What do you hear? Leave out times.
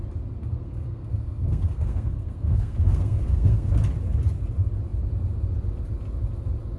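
Electric tram running along street track, heard from inside the driver's cab.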